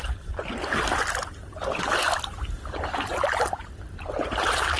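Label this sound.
footsteps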